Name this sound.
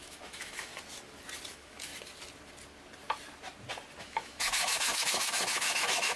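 sandpaper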